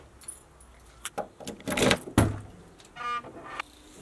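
Keys jangling and the trunk of a Subaru Impreza being unlatched and opened, with a loud knock about two seconds in and another just after, then a short squeak a little after three seconds as a bag is handled in the trunk.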